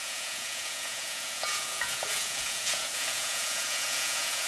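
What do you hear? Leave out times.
Mushrooms sizzling as they sauté in butter in a pot, with a wooden spatula stirring and scraping across the pot bottom.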